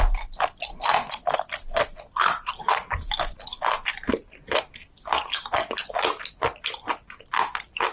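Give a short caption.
Close-miked chewing of raw sea cucumber: rapid, crisp crunches of its firm, chewy flesh.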